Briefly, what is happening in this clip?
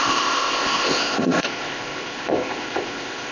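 Hand chisel working a mortise in a solid wood block: a quick run of sharp clicks and cracks as wood is pared and chips break away, over a steady machine hum.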